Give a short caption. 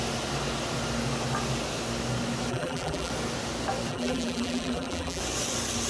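Stiff hand brush scrubbing a spot of cleaning solution on rubber gym flooring: a steady, rapid back-and-forth rubbing, over a steady low machine hum.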